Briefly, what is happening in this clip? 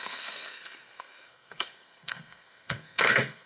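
Hard plastic toy clicks and clacks as a DX Amazing Hercules Progrise Key is handled and slotted into a DX Progrise Key Connector.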